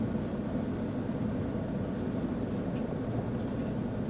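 Semi truck's diesel engine running steadily with road noise, heard from inside the cab while driving.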